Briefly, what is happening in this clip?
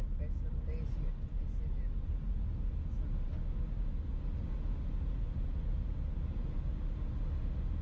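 Steady low rumble of a car's engine and tyres heard from inside the cabin as it drives slowly.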